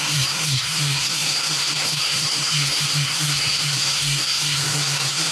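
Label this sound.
angle grinder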